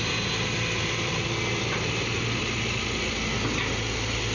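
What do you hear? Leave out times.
Heavy diesel engine running steadily.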